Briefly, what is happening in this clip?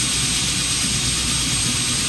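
Bell 206 JetRanger III helicopter's turbine engine running on the ground: a loud, steady rush of noise with a thin, constant high whine.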